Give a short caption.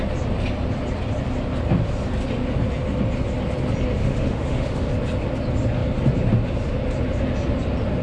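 Cabin noise of a moving bus: the engine and tyres make a steady low drone with a constant hum. A few short knocks and rattles come through from the bus body as it goes over the road.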